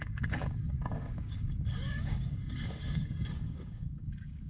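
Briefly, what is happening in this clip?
A steady low rumble.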